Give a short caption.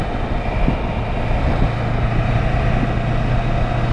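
Kawasaki Versys 650 parallel-twin engine running steadily as the motorcycle climbs a winding hill road, heard from the rider's seat with wind buffeting the microphone.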